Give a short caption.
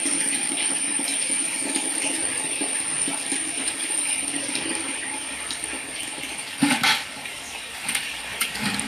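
Starchy water being drained off cooked rice, pouring in a steady stream from the cooking pot into a copper draining pot.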